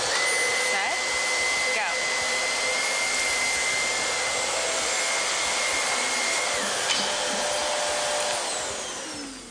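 Two upright vacuum cleaners, a Shark Navigator Lift-Away and a Dyson ball vacuum, running at once as they are pushed over carpet: a steady motor whine with two held tones. Near the end they wind down, the sound falling in pitch and level.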